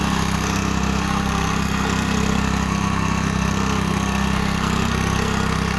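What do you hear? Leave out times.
Honda gas engine on a hydraulic log splitter running steadily.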